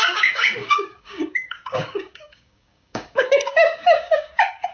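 A baby's voice and a woman's laughter in short bursts, with a brief silence about halfway through before the voices resume.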